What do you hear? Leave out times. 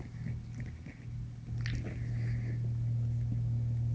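Labrador puppies wrestling and play-biting, with scuffling, mouthing clicks and a few short high squeaks, over a steady low hum.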